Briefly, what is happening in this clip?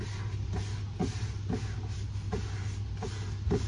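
A squeegee rubbing over a wet decal.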